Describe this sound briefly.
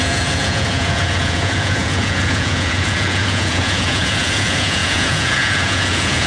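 Amtrak stainless-steel passenger coaches rolling past at close range, wheels running on the rails.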